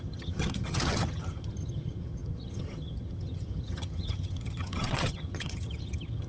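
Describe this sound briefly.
Bare shrub twigs scraping and crackling against a Siberian Husky's back-mounted camera as the dog pushes through the branches. Scattered clicks are heard.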